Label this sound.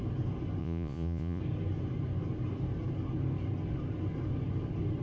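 helicopter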